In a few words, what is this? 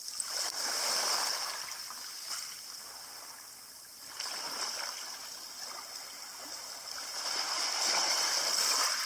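waves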